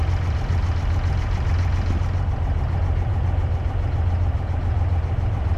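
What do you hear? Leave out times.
An abra water taxi's inboard diesel engine idling with a steady low hum.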